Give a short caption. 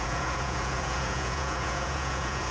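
High-pressure drain jetter running steadily: a constant engine hum under the hiss of water jetting from the nozzle lowered into the manhole.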